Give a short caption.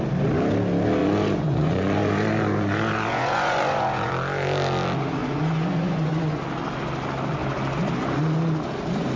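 Trophy Truck Spec off-road race trucks running hard past at close range, their engines revving up and down in repeated rising and falling sweeps as they drive through the dirt course one after another.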